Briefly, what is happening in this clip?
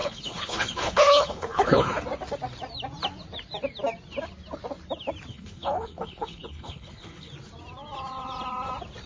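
Brahma chickens clucking and calling.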